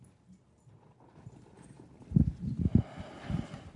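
A quick run of dull thumps and knocks starting about two seconds in, with a little rustling: handling noise from a microphone being passed and gripped.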